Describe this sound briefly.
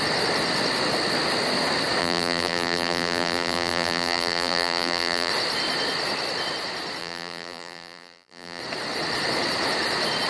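Steady chorus of insects such as crickets: a constant high trill with fast pulsing, over an even hiss.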